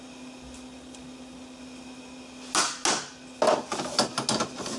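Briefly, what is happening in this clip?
HP Photosmart C5280 inkjet printer's mechanism clicking and clattering in irregular bursts as its print carriage and cartridges are moved and handled, over a steady low hum.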